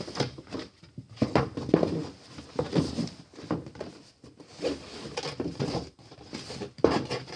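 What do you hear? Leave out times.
Cardboard doll box and paper shopping bag being handled and shifted: irregular rustling, scraping and short knocks.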